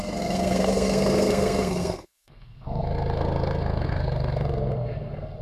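Elephant calling: two long, loud, low, rough calls, the first lasting about two seconds and the second, after a short break, about three and a half seconds.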